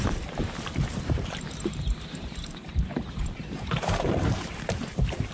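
Irregular knocks and thumps of handling in a bass fishing boat, with faint, indistinct voices about two-thirds of the way in.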